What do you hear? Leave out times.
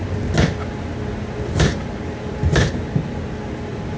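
Kitchen knife chopping vegetables on a cutting board.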